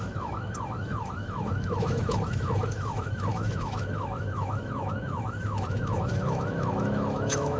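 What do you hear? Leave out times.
Police patrol car's siren on a fast yelp.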